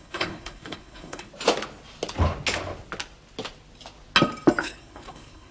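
Footsteps knocking on a hard floor as someone walks up carrying a plate, then china crockery clinking with a short ring about four seconds in as the plate is brought to a table laid with cups and saucers.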